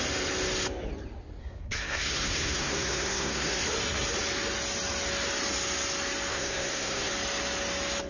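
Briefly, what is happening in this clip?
Pressure washer spraying a jet of water over a car, the hiss of the spray over the steady hum of its pump motor.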